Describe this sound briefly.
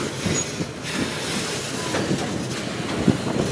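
Freight train of flat car-carrier wagons rolling past, wheels knocking over the rail joints at irregular intervals.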